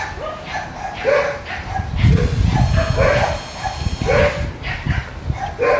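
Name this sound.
dog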